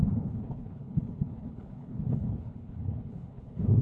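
Thunder rumbling, easing off in the middle and swelling into a louder roll near the end.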